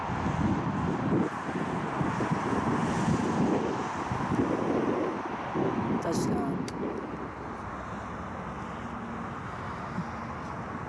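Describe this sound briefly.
Airbus A320 jet engines passing close overhead on short final. The sound is loud.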